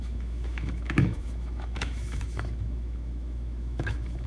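Light scattered clicks and taps of a MacBook Pro laptop being handled and its lid opened, over a steady low hum. The loudest tap comes about a second in.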